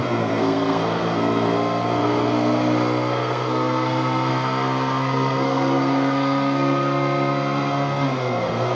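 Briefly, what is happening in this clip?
Motorcycle engine running under way, its note falling and climbing again a few times.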